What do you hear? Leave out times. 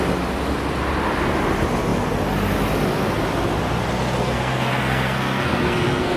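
Road traffic: a line of cars and a van driving over the railway crossing one after another, each engine and its tyres swelling and fading as it passes close by.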